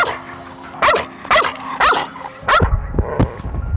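Belgian Malinois barking repeatedly, about eight sharp barks roughly half a second apart, on the guard command "watch": the alert barking of a protection-trained dog.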